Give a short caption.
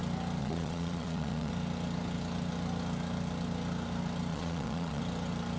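An engine running steadily at an even, unchanging pitch.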